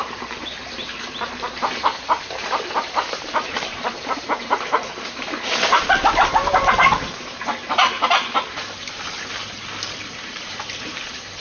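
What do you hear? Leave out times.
Chickens clucking off and on.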